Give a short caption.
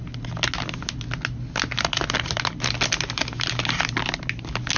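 A few sharp clicks as a cardboard parts box is handled and opened.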